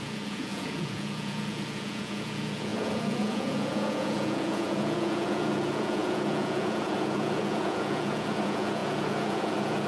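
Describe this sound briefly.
Logan metal lathe running under power.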